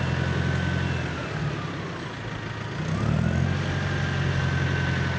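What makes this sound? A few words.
engine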